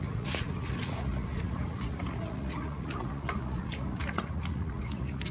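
Sharp light taps of badminton rackets striking a shuttlecock, roughly one every second or so, over a steady low outdoor rumble with faint distant voices.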